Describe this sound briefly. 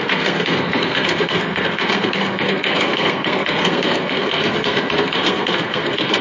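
Keys of a Godrej manual typewriter struck in a fast, steady stream of sharp clacks as the typebars hit the paper, a short word typed over and over as a typing drill.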